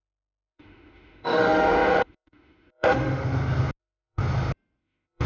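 Freight locomotive air horn blowing as the train reaches the grade crossing, a chord of steady tones loudest about a second in. It comes in short chopped pieces broken by silent gaps, later ones carrying the low rumble of the diesel locomotive passing.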